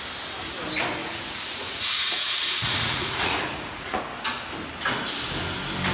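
Rice vacuum packing machine working: a loud hiss of air about one and a half seconds in that lasts about a second and ends in a low thump, with several sharp clacks from its mechanism before and after.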